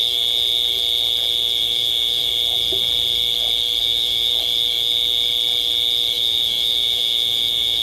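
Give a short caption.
Night insect chorus: a steady, high, shrill trilling that holds unbroken throughout.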